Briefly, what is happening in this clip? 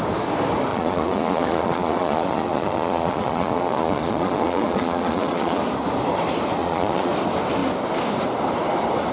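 Freight train's open-top wagons rolling past, a steady rumble and clatter of steel wheels on the rails.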